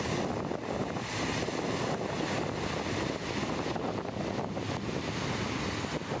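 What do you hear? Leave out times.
Wind buffeting the camera's built-in microphone, mixed with the rushing wake and steady engine drone of a Viking 72 sportfishing yacht running at speed.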